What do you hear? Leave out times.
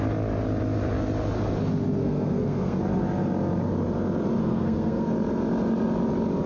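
Honda CBR250RR motorcycle engine running under way, heard from on board.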